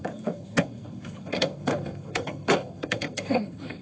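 Irregular knocks and clanks of a steel-framed plywood rack shelf being lowered and pressed onto a second frame, its metal corner posts seating into the frame below. About a dozen sharp knocks, the loudest about two-thirds of the way through.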